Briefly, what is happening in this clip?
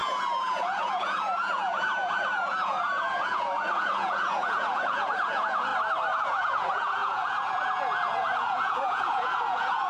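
Several emergency-vehicle sirens sound at once, overlapping slow rising-and-falling wails and fast yelps.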